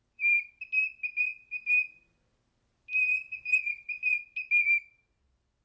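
Young male cockatiel singing: two phrases of short whistled notes on nearly one pitch, each about two seconds long, with a brief pause between them.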